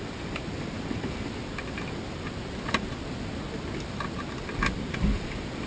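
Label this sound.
handling noises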